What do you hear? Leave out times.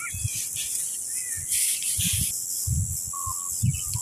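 Outdoor field ambience: insects chirring steadily at a high pitch, with scattered short bird chirps. A few bursts of low rustling come about a quarter and half way through.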